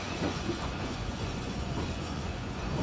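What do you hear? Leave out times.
ZCU-30 diesel-electric locomotive running into a station, heard from its own side: steady engine and running noise, with the wheels clicking irregularly over the rail joints.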